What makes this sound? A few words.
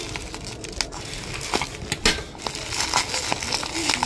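plastic packaging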